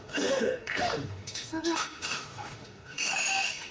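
Small stainless steel plates knocking and scraping on a hard floor, with several separate clanks and a ringing metallic clatter a little after three seconds in.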